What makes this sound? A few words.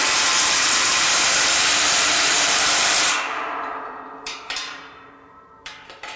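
impact driver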